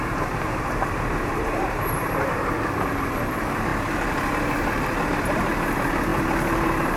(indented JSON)
{
  "title": "Oxford, Oxfordshire, Reino Unido - Soundwalk towards Bonn Square",
  "date": "2014-08-04 14:21:00",
  "latitude": "51.75",
  "longitude": "-1.26",
  "altitude": "73",
  "timezone": "Europe/London"
}